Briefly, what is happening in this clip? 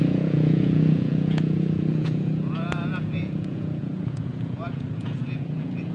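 A motor vehicle's engine running.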